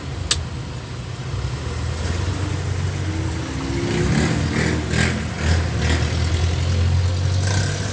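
A motor vehicle engine running and revving, rising in pitch near the end, over a steady low hum. Two sharp clicks come about half a second and half a second in.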